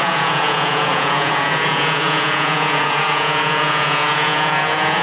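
Several racing kart engines running together as a pack of karts comes through a corner, a loud, steady blend of many engine tones.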